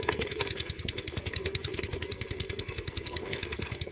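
An engine running steadily with a rapid, even chugging beat.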